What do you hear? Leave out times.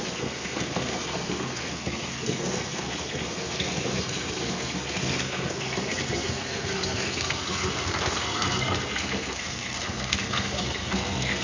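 Bath tap running steadily, water pouring into a bathtub that is already partly filled.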